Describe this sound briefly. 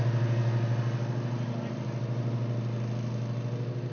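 Ariens Ikon XD 52-inch zero-turn riding mower running with its blades cutting grass.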